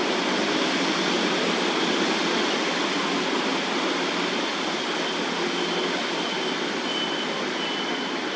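Steady rushing background noise, like a distant roar, fading slowly, with a faint thin high tone in the second half.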